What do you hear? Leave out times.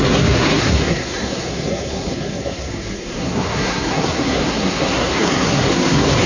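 Sea surf breaking and washing up the beach.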